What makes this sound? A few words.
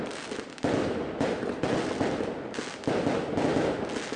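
fireworks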